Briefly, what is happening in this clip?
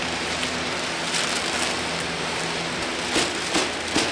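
Steady factory hiss with a machine hum, over which large plastic sacks of crisp snack pieces crinkle and crackle as they are handled and twisted shut, in two spells of sharp rustling.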